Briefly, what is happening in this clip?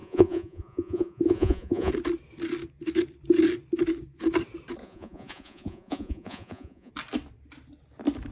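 A spoon scraping out the inside of a hollowed pumpkin.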